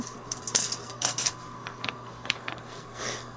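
Small metal carburetor parts and hand tools clicking and rattling as they are picked through on a workbench, with the sharpest click about half a second in and a brief rustle near the end.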